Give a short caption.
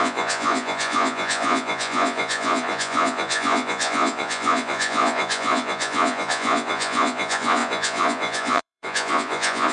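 Old Ruston Hornsby diesel engine running steadily with a fast, even pulsing beat.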